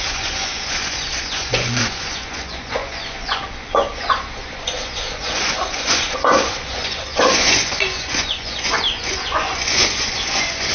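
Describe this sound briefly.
Clear plastic wrapping rustling and crinkling as it is pulled off a ceiling fan motor.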